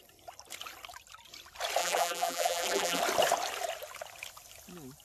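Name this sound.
water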